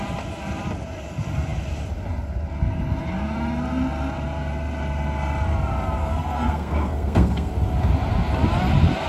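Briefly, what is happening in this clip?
John Deere compact track loader's diesel engine running as the machine drives, with a whine from the machine that bends up and down in pitch.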